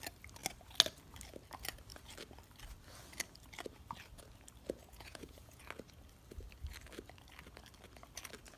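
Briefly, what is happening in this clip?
A pit bull crunching and chewing a raw carrot: irregular sharp crunches with wet chewing between them.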